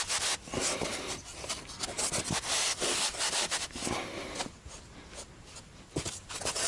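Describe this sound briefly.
Scraping and digging in sand under a foundation support.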